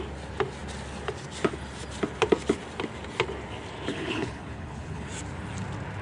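Short clicks and knocks of a plastic oil bottle being handled against a funnel while engine oil is poured, several in quick succession about two and a half seconds in, over a steady low hum.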